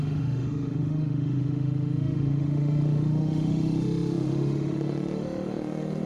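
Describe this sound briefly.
Motor vehicle engine accelerating.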